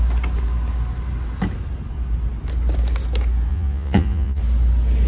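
Light clicks and knocks of hard plastic pails and a plastic milk bottle being handled and set down on a tabletop, the sharpest about three and a half seconds in, over a steady low background hum.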